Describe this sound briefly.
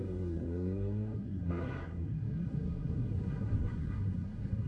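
Busy street traffic: motor vehicle engines running close by, with a few short horn toots.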